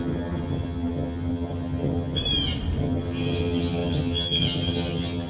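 Steady low background hum with short bird chirps, twice: about two and a half seconds in and again a couple of seconds later.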